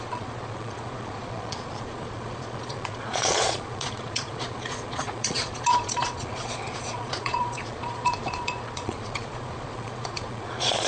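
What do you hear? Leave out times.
Close-up eating of phở: wooden chopsticks and a wooden spoon click and knock against a ceramic bowl, which gives a short ringing note at many of the knocks. Several slurps of noodles and broth and quiet chewing come in between, over a steady low hum.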